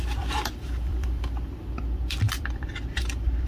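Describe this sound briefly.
Printed photos and ring embellishments being tucked and slid by hand on a scrapbook page.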